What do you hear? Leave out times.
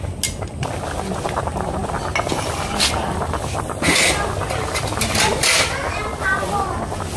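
A metal ladle clinking and knocking against an aluminium cooking pot a few times while a fish soup is stirred.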